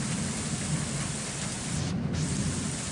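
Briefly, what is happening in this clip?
Torrential rain pouring steadily.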